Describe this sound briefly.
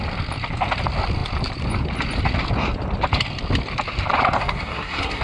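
Enduro mountain bike descending a rocky dirt singletrack, heard from a camera on the bike or rider: a continuous rumble and crunch of tyres over loose stones, with constant rattling and clacking of chain and frame over the bumps.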